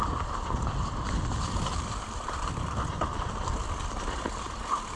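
Mountain bike riding along a dirt trail: wind buffeting the microphone over rumbling tyre and ride noise, with scattered rattling clicks from the bike.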